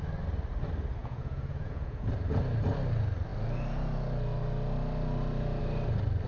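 Kawasaki ER-6n motorcycle's parallel-twin engine running on the move through a junction and a turn, with wind and road noise. Its note shifts about two and a half seconds in, then holds steady.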